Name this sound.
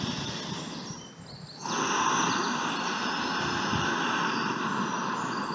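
breathing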